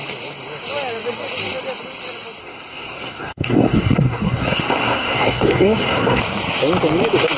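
Indistinct voices of people talking. They are faint at first, then louder after an abrupt cut a little under three and a half seconds in, over a light outdoor hiss, with one sharp click near the end.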